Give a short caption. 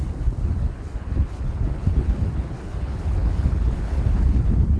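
Wind buffeting the microphone: a gusty low rumble that rises and falls irregularly.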